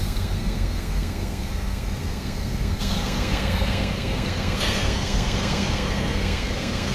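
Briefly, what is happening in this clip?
Tammermatic T700 Turbo rollover car wash spraying solvent pre-wash: a steady pump hum with a spray hiss over it. The hiss fades and comes back a few times as the spray moves over the car.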